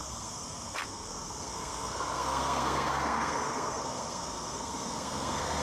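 A car passing close by on the road: tyre and engine noise swells to a peak about halfway through and fades, with a low engine hum at its loudest. A single short click about half a second in.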